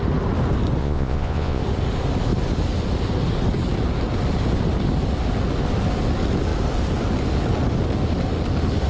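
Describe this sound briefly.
Steady wind noise buffeting the microphone over the continuous rumble of a Max 4 Pro hub-motor electric skateboard's wheels rolling on pavement.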